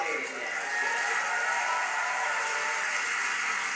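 Indistinct voices from a TV talk show, heard through the television's speaker and picked up by a phone in the room.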